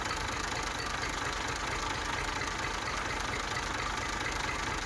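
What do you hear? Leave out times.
Steady motor running with a fast, even mechanical chatter, holding the same speed and loudness throughout, as the homemade model tractor drives.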